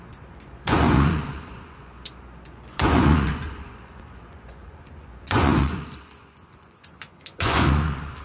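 Four pistol shots at a slow, aimed pace, about two seconds apart, each ringing out with a long echo in an indoor range. Light metallic clinks fall between the shots.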